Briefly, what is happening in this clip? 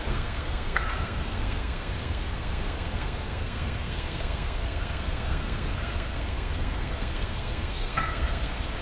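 Turkey calling.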